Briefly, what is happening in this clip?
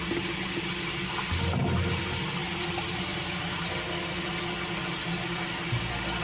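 Kitchen tap running steadily into a ceramic sink, the water splashing over a small dog as it is rinsed.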